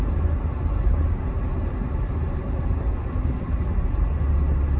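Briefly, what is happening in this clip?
Steady in-cabin road noise of a car driving at highway speed: a low engine and tyre rumble.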